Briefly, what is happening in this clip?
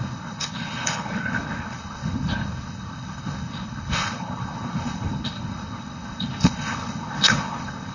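Golf club striking a ball on chip shots.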